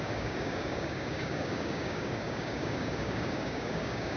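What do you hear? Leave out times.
Rushing river water, a steady even rush.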